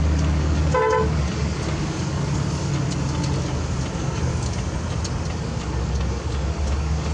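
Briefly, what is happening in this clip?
UD Trucks Quester dump truck's diesel engine running in the cab while driving.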